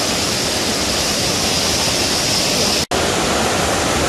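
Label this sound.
river rapids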